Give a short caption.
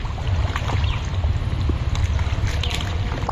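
Wet mud squelching and sloshing as hands grope through the thick mud of a drained pond, with scattered short splats.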